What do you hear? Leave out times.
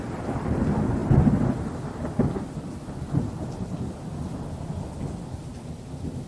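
Thunder.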